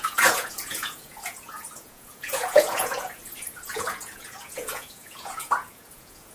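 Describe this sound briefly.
Water splashing and sloshing in a filled bathtub as a person moves about in it.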